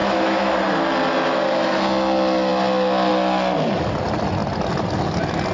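Drag-race car engines held at a steady high rev on the start line. About three and a half seconds in, the pitch drops and the sound breaks into a loud broad engine noise as the cars launch and race away.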